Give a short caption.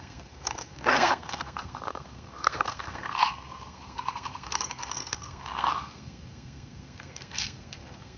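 Hands handling a hard plastic slime container.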